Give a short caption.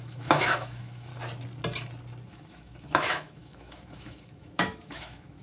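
Chicken adobo and onion rings sizzling softly in a wok.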